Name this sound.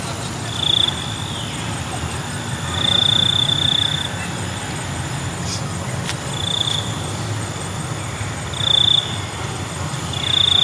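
cricket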